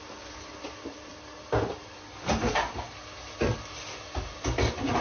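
Diced onions sizzling steadily as they fry in ghee in a pan. From about two seconds in there are several sharp knocks and clatters of kitchen things.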